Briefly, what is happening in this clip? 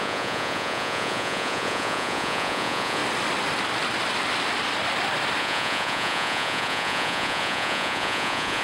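Steady rushing of a mountain stream running over rocks.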